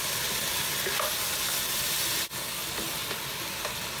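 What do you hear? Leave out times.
Beef and broccoli sizzling in a nonstick wok as they are stir-fried: a steady frying hiss with scattered clicks and scrapes of the spatula and wooden spoon against the pan.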